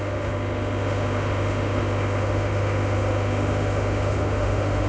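Aquarium air pump humming steadily. It is a low, constant drone with a few fainter steady tones above it, over a soft hiss of air and water.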